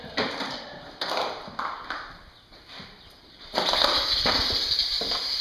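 Footsteps crunching over loose demolition debris on a bare floor: several short, noisy crackling steps. Near the end, a louder steady hiss with a low rumble takes over.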